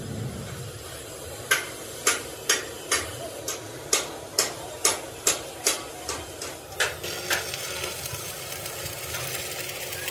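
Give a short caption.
Hammer blows on steel: a few scattered strikes.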